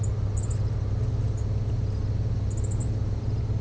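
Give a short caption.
Outdoor ambience.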